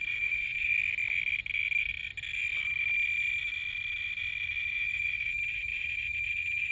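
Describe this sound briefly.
Thermo handheld Geiger counter clicking so fast that the clicks run together into a steady chirring, held against a uranium ore vein reading about 17,000 to 24,000 counts per minute.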